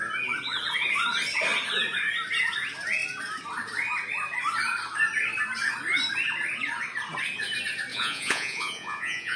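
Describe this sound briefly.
Many caged white-rumped shamas singing at once on a contest rack: a dense, unbroken tangle of overlapping rapid songs and calls.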